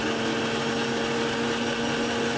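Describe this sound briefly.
Electric kitchen mixer grinder (mixie) blending watermelon pieces with sugar and ice water.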